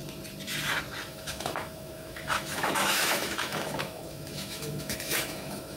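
Pages of a glossy paper instruction booklet being turned by hand: a faint paper rustle a little under a second in, then a longer swish of a page flipping over about three seconds in, with a few light ticks of fingers on the paper.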